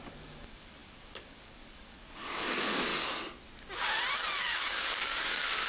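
A click, then a perfume atomizer spraying: one hiss of about a second, then a longer, louder hiss of over two seconds.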